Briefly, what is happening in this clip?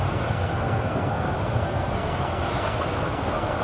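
Aircraft engines running, a loud, steady, deep noise that holds even throughout.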